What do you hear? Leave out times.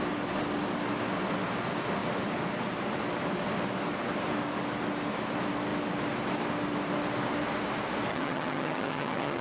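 Steady rush of air-conditioning and blower fans on a standing Amtrak Acela trainset, with a constant low hum that fades in and out.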